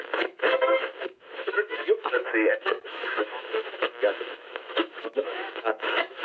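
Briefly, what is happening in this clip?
Voices as heard through a small radio speaker.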